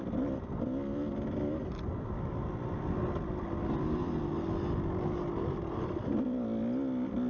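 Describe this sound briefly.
Kawasaki KDX220's two-stroke single-cylinder engine revving up and down under throttle.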